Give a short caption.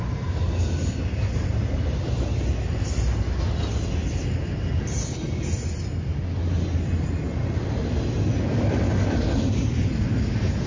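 Norfolk Southern freight train rolling past: a steady heavy rumble of freight-car wheels on the rails.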